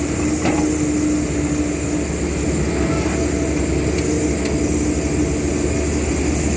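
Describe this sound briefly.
Caterpillar hydraulic excavator's diesel engine running steadily.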